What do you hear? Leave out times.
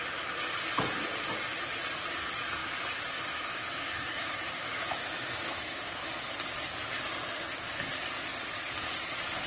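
Diced celery root sizzling as it fries in olive oil with onion and carrot, stirred with a wooden spoon, with a few sharp clicks of the spoon against the pot.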